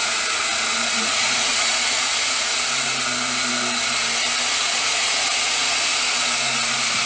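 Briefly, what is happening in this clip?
Small benchtop band saw running and cutting through a block of Delrin (acetal) plastic, a steady whir throughout.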